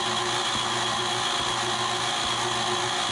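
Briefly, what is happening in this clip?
KitchenAid Artisan stand mixer motor running steadily, turning the ice cream maker attachment's paddle to churn the ice cream base in the frozen bowl.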